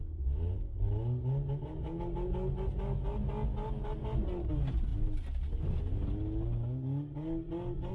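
Off-road 4x4's engine, heard from inside the cab, revving up under load as it crawls over rough ground. The pitch climbs for about five seconds, eases off briefly around five seconds in, then rises again.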